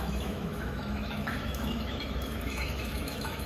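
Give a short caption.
Flush water running down a stainless steel slab urinal and trickling and dripping into its drain outlet, a steady watery sound in a small tiled room.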